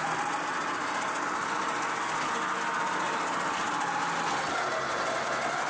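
Tow truck's winch running steadily under load, dragging a car toward the truck's loading ramps, with a constant mechanical hum.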